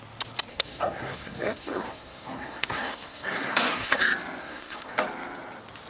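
Norwegian Elkhound–Akita mix puppies wrestling and vocalizing in short bursts, loudest around the middle. A few sharp clicks about half a second in.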